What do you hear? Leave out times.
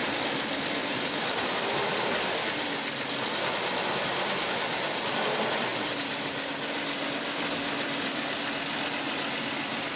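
1993 Jeep Cherokee's four-cylinder engine idling after a cold start.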